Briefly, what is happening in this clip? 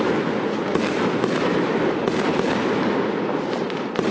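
Fireworks display: a dense, continuous run of crackling and popping reports.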